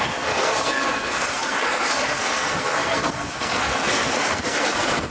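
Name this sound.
steam locomotive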